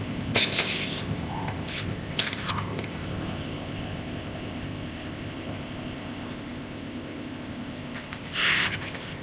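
Steady hum of shop machinery, like a fan or air handler. Two short hissing scrapes, one about half a second in and one near the end, with a few light clicks between them.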